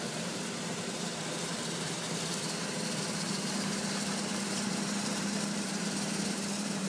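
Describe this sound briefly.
John Deere 9770 STS combine harvester running steadily while harvesting faba beans.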